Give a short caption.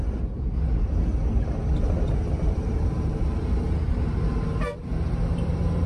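Bus diesel engine running, heard from inside the driver's cab.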